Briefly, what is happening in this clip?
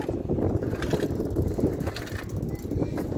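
Wind buffeting the microphone outdoors, a steady rumbling gust, with faint voices of people in the background.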